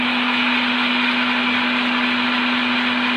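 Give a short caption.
Countertop jug blender running steadily at one speed, whipping eggs in the jar; its motor gives a constant hum with a steady pitch.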